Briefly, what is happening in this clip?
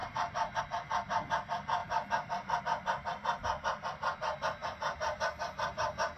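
On30 model steam locomotive running.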